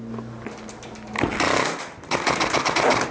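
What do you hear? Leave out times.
Airsoft rifle firing several rapid full-auto bursts.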